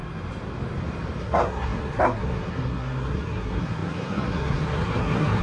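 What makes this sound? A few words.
dog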